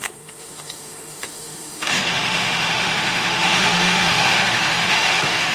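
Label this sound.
toy tractor motor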